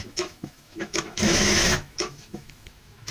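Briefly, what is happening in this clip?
Industrial sewing machine stitching a neckline in three short runs, the last the longest, with light clicks in the pauses between.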